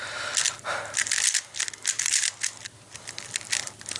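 Layers of a magnetic 3x3 speed cube with one corner piece missing being turned fast by hand: short clicking turns in irregular quick bursts.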